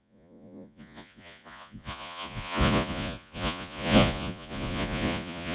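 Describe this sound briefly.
White tissue-paper packing being pulled from a toy box and crumpled by hand.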